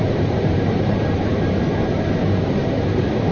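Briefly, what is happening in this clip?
Standing E8 series shinkansen at an underground platform.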